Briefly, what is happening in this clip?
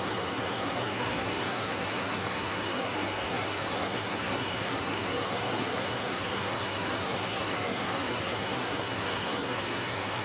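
Large diesel engine running steadily: a loud, even drone with many steady tones.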